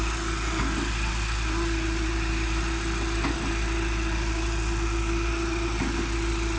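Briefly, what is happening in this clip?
Diesel engine of a trailer-mounted concrete mixer pump running steadily under load while concrete is pumped, with a steady whine that cuts out briefly a few times.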